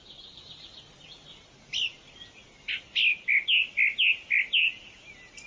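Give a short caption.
Birds calling.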